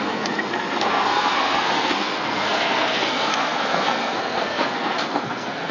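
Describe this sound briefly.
Freight train rolling past: a steady rumble of wheels on the rails, with scattered sharp clicks.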